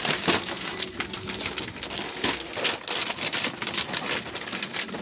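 Gift wrapping paper being torn and crinkled off a large box, a quick irregular run of rips and rustles.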